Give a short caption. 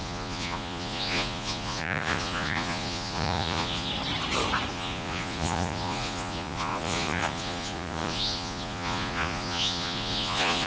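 Three standard poodles play-fighting: scattered short dog vocalisations, yips and barks, over scuffling.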